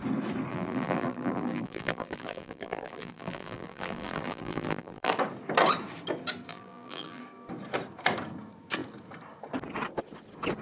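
Irregular wooden knocks and clatter from old roof battens being stripped off timber rafters, with a sharper bang about five and a half seconds in.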